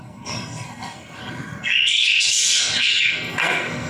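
Pet parrots squawking and chattering for about a second and a half, starting about two seconds in, with a single sharp click near the end.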